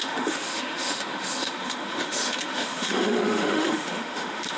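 Metal spoon clinking and scraping against a glass bowl, in scattered light clicks. A little after three seconds in there is a brief, louder voiced murmur.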